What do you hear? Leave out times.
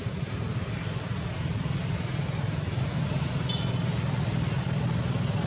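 Steady low rumbling background noise.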